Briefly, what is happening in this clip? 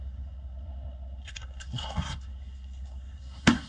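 Wet fleece handled in a plastic colander with faint clicks and a brief rustle.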